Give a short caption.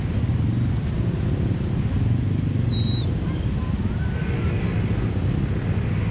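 Dense road traffic of many motorcycles and minivans idling and creeping along: a steady, even low rumble of engines with no break.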